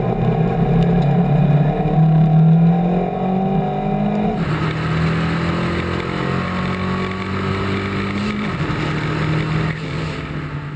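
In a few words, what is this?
car engine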